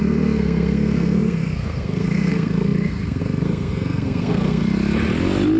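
Kawasaki dirt bike engine running under throttle. Its pitch steps up and down as the rider works the throttle over loose dirt, then rises in a rev near the end.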